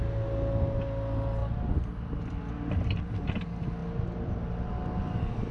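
Kubota KX71 mini excavator's diesel engine running under load, with a mid-pitched hydraulic whine that comes and goes as the boom and grading bucket move. A brief clatter about two and a half seconds in as the bucket dumps soil into a trailer.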